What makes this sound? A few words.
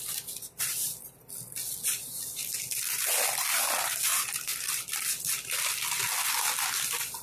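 packing material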